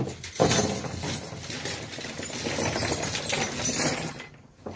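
A junk jar of loose screws, washers and small metal parts being dumped out: a knock, then a dense clatter of small metal pieces pouring out and spilling for about four seconds before it dies away.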